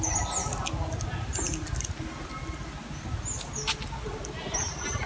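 Short high animal squeaks, one every second or so, over a steady low rumble, with a few sharp clicks.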